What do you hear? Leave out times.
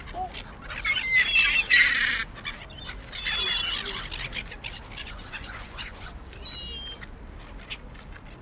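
A flock of gulls calling, many short cries overlapping.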